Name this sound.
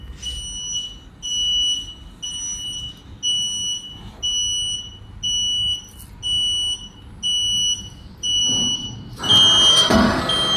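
warning buzzer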